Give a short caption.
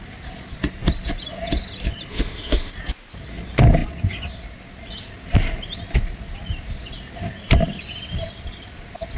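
Kitchen knife slicing vegetables on a thick round wooden chopping block: irregular sharp knocks of the blade striking the wood.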